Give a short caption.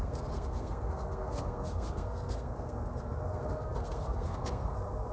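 Paintbrush strokes scratching and dabbing on a stretched canvas in short, scattered strokes, over a steady low background rumble.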